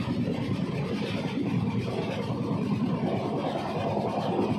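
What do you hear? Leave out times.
Moving train heard from an open carriage door: a steady noise of the wheels running on the rails.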